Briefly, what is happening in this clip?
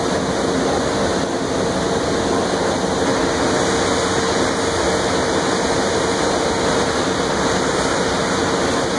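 Steady loud rushing roar of an industrial sugarcane ethanol mill, with a constant mid-pitched hum running through it and no breaks or impacts.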